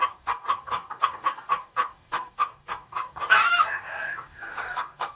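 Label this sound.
chicken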